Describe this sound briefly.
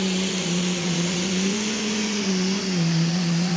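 Hot Farm class pulling tractor's engine running at full throttle under load, its pitch wavering up and down as the tractor pulls the sled.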